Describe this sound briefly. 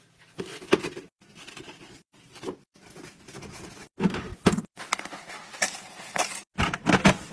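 Close-up handling sounds of household organizing: short knocks and clicks of clear plastic bins and drawers, rustling of sponges and packaging, and scissors snipping through a scrub pad.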